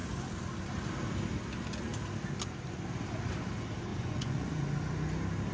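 Street traffic: a steady rumble of passing vehicles, with one engine close by growing louder and rising in pitch from about three and a half seconds in. A couple of sharp clicks.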